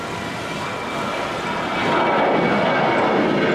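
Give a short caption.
Boeing 737's twin turbofan engines at climb power just after takeoff.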